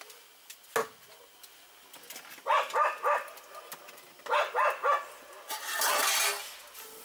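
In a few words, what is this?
dog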